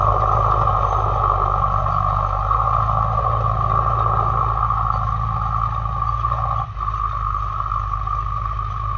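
Sonalika DI-55 RX tractor's diesel engine running steadily as the tractor works the field, heard from a distance and fading slightly as it moves away.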